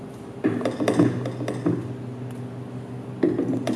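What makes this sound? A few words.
clinking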